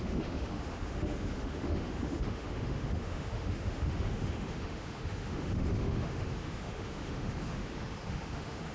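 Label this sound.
thunderstorm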